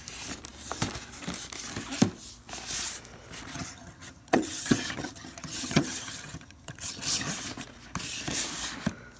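Hands turning and handling a sealed cardboard box, with fingers rubbing and scraping across its surfaces and an irregular series of light knocks as it is shifted and set against the hands.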